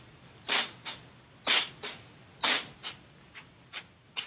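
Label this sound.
cat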